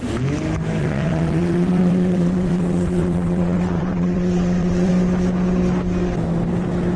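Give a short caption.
Jet ski engine running under way over the rush of water.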